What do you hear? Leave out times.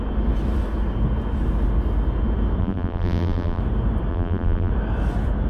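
Steady low rumbling outdoor background noise.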